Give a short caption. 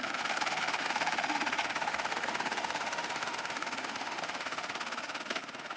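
Single-cylinder diesel engine of a two-wheel walking tractor running steadily with a rapid, even exhaust knock as it pulls a harrow through flooded paddy mud.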